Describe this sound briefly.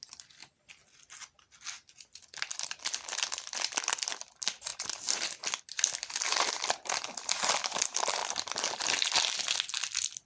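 Plastic Snickers bar wrapper crinkling and tearing as it is handled, cut and peeled off the bar.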